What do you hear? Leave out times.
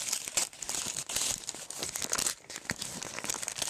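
Plastic packaging bag crinkling and rustling as it is handled and opened, in irregular bursts of crackle.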